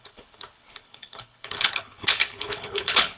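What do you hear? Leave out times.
Steel hydraulic floor jack being rolled and worked under a car: irregular metallic clicks and clanks from the jack and its handle.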